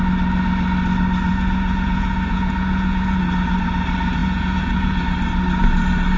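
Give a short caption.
Motorcycle engine idling steadily at a standstill.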